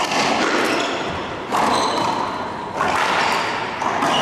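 Racquetball rally: the hollow rubber ball cracking off racquets and the court walls, several sharp hits roughly a second apart, each ringing on in the enclosed court's echo.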